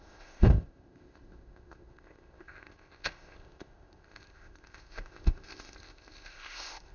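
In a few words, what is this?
cardboard box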